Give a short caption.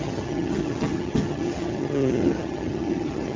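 Kitchen room tone: a steady appliance hum, with a few faint taps as squash pieces are dredged in flour from a metal pan.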